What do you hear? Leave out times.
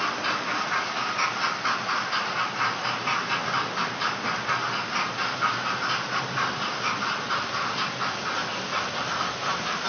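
Model trains running on a layout: a steady whirr of small electric motors with rapid clicking of wheels over the rail joints.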